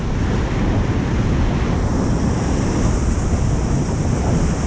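Ocean surf breaking and washing in foam around the wader, with strong wind buffeting the microphone as a low rumble. The high hiss of the wash grows louder about two seconds in.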